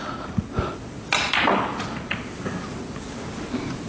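Snooker cue tip striking the cue ball, then the cue ball clicking sharply into the brown a fifth of a second later as the brown is potted. Two faint low knocks come before the shot.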